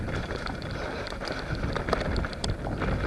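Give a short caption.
Wind buffeting an action camera's microphone as an enduro mountain bike rolls fast down a dirt trail, with a steady rumble from the tyres and many small rattles and clicks from the bike over the bumps.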